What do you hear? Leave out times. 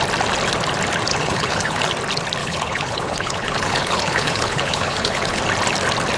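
Aquarium water trickling and splashing steadily, the constant running-water noise of the tank's circulation.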